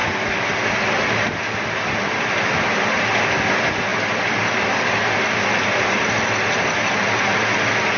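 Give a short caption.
Metal lathe running with its cutting tool scraping inside the bore of a Tullu water pump's housing.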